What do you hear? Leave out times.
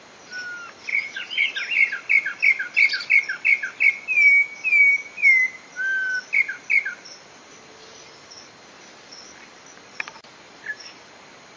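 Campo troupial (corrupião, Icterus jamacaii) singing.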